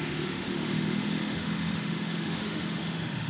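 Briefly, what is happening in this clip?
Steady low engine hum of a running motor vehicle.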